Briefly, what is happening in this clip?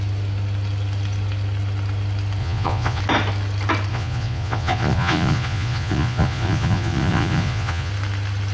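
Minced garlic sizzling quietly in hot oil in a nonstick frying pan, with a few clicks and scrapes of a utensil on the pan.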